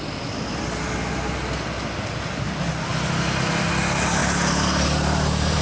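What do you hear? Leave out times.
Road vehicles driving past.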